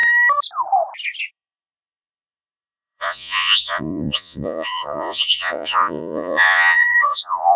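A remixed, glitched hybrid call stitched together from bird and other animal sounds, a made-up bird call played twice. The first playing ends about one and a half seconds in; after a silence of nearly two seconds the same call plays again.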